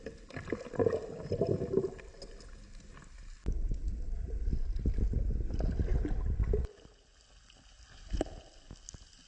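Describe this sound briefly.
Underwater water noise picked up by the diver's camera: water rushing and bubbling, with scattered sharp clicks.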